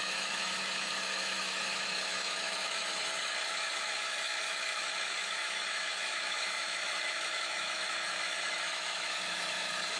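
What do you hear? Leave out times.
Wilesco D24 model steam engine running fast, belt-driving a stepper-motor generator.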